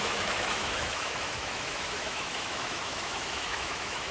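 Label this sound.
river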